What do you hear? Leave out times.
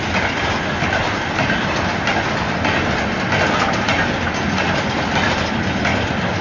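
A rake of four-wheeled steel mineral wagons rolling past, their wheels clicking steadily over the rail joints. The sound slowly fades as the train draws away.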